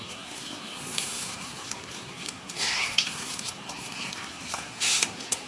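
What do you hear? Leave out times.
Hands peeling and tearing the fibrous skin off a ripe palmyra palm fruit: soft scraping, crackling and rustling of the fibres.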